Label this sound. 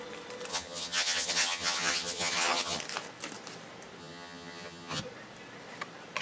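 card pack wrapper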